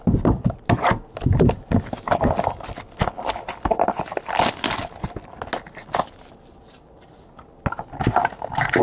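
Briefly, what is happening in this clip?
A cardboard trading-card box is opened and the plastic-wrapped pack inside is torn open and crinkled. The crackling and rustling come in three stretches with short pauses between them.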